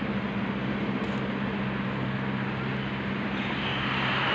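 A steady low machine hum over a constant hiss, the hiss growing a little louder near the end.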